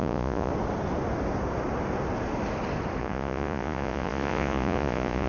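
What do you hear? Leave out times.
Ocean surf rolling onto a sandy beach.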